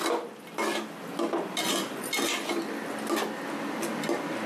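A spoon stirring chicken masala in an aluminium pressure cooker, knocking and scraping against the pot in irregular clinks, over a steady sizzle of the masala frying.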